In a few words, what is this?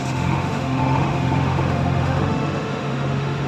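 backhoe loader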